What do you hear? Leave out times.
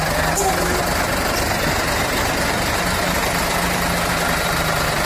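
Heavy four-wheel-drive military truck's diesel engine running under load as it crawls through muddy off-road ruts.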